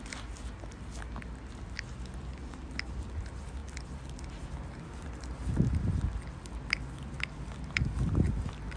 dog licking a person
lick, dog, pet, animal